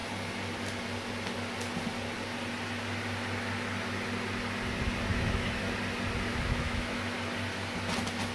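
Steady low hum with hiss, with a few low rumbling knocks about four and a half to six and a half seconds in.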